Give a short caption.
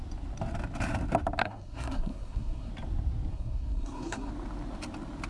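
Metal clinks and knocks of a camping gas stove and its folding metal windshield being handled and set down on a wooden picnic table.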